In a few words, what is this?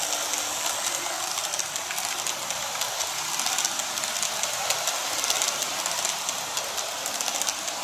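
model train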